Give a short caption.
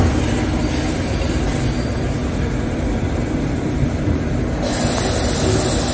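Mori Seiki MH-633 machining centre milling a workpiece under flood coolant: a steady hum from the running spindle over the hiss and splash of coolant spray, with a few short knocks.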